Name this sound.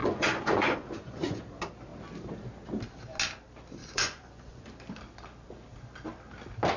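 knocks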